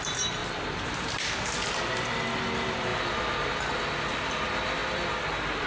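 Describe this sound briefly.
Truck-mounted crane's engine running steadily.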